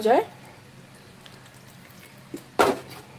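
Water poured in a thin stream onto layered rice in a pot, a faint trickle, with a single sharp knock about two and a half seconds in.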